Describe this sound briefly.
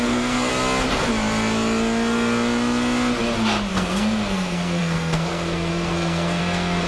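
Race car's engine heard from inside the stripped cabin.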